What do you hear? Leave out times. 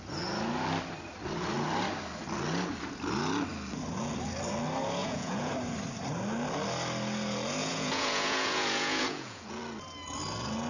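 Rock-racing buggy's engine revving hard in repeated rising and falling bursts as it climbs the rocks, with a high whine rising and falling alongside.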